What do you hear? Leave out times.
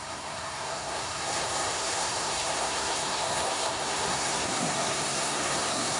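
Drive motors of a 3D-printed 1/144-scale radio-controlled model destroyer running at full throttle, a steady small-motor whir.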